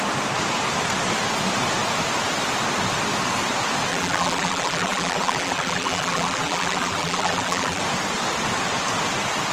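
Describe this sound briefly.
Steady, even hiss of rain falling on trees and grass.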